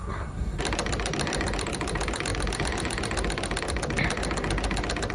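Mechanism of a LEGO Technic pendulum clock ticking faintly, rapidly and evenly, starting about half a second in. The escapement is running fast because the pendulum has been removed.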